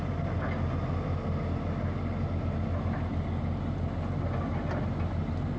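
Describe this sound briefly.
Volvo crawler excavator's diesel engine running steadily, with cracking, snapping and crunching as its bucket tears through shrubs and demolition debris.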